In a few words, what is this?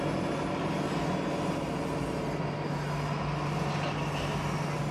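RC truck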